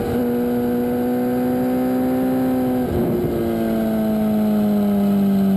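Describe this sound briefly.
MV Agusta Brutale motorcycle engine at full track pace.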